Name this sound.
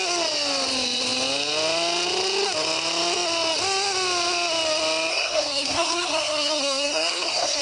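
motorcycle engine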